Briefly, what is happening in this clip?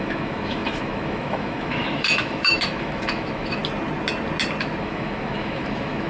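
Ceramic soup spoon clinking against a glass bowl while stirring and scooping soup.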